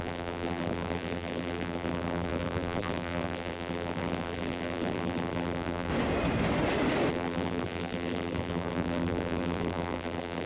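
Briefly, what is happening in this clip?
Freight train of autorack cars rolling past at a grade crossing: a steady rumble and clatter of steel wheels on the rails.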